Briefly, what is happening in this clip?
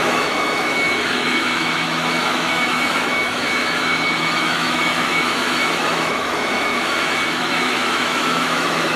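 Royal 18-inch commercial upright vacuum switched on.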